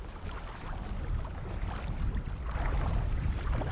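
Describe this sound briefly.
Wind buffeting the microphone with a steady low rumble, over water sloshing and lapping in the shallows.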